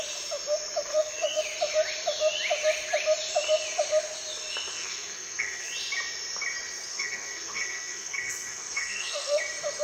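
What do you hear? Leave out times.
Forest birds calling over a steady high insect drone: falling whistled notes and quick runs of short repeated notes.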